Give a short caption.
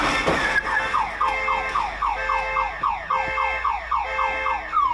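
A car collision.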